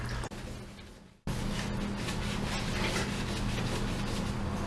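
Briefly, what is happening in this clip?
Sound fades almost to silence.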